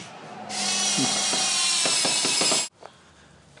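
Hand-held power drill running at a steady speed for about two seconds against a travel trailer's aluminium trim, then stopping suddenly, with a few light clicks before it starts.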